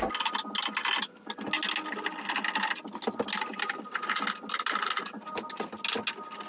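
Phillips screwdriver backing screws out of a mixing console's plastic side panel: a quick, irregular run of small clicks and scrapes, with screws set down in a metal magnetic tray.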